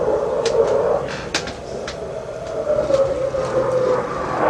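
Engine drone with a slowly falling pitch, and scattered clicks. Near the end a loud rushing noise swells up.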